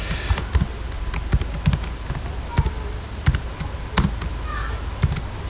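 Computer keyboard keys tapped slowly and irregularly while a command is typed, a few dull keystrokes a second, one sharper stroke about four seconds in.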